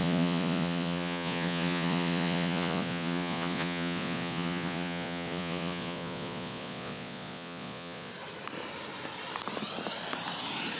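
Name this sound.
thunderstorm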